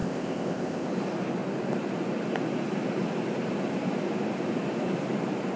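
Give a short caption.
Steady cabin noise inside a McDonnell Douglas MD-83 airliner climbing after takeoff, heard from a forward window seat: an even low rumble of airflow and the tail-mounted Pratt & Whitney JT8D engines.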